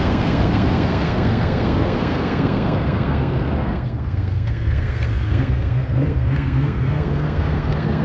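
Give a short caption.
Snowmobile running along a packed trail, a steady rushing noise of engine, track and air.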